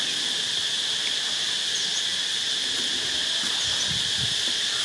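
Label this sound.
insects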